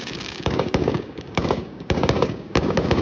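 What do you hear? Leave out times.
Fireworks barrage.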